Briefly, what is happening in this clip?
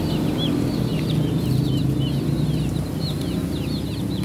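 A flock of baby chicks peeping non-stop, a dense stream of short, high, falling chirps.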